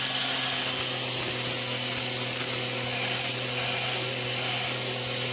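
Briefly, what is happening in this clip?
Bissell vacuum cleaner running with its crevice tool: a steady motor hum under a thin high whine.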